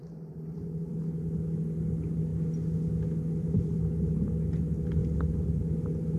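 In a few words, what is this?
fishing reel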